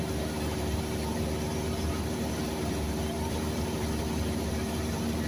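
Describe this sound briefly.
Cessna 172S's four-cylinder Lycoming engine and propeller droning steadily in cruise, heard inside the cabin.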